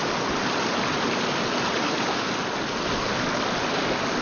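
River water flowing, a steady, even rushing noise.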